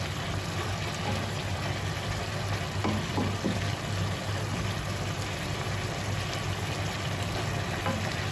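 Beef and broccoli sizzling in a nonstick wok while a wooden spoon stirs and scrapes through it, over a low steady hum. A few light knocks of the spoon against the pan come around three and a half seconds in and again near eight and a half.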